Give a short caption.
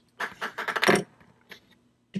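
Small precision screwdriver backing out screws from a carbon-fibre quadcopter frame, with light handling of the frame and its parts.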